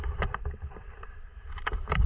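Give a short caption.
Mountain bike descending a rough dirt trail: tyres rumbling over gravel and loose stones, with frequent sharp rattles and knocks from the bike over bumps, and wind on the microphone.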